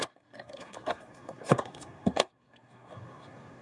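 Clips of a plastic engine air filter housing being snapped shut over a new air filter: a run of sharp clicks and rattles over about two and a half seconds, then only a faint steady background.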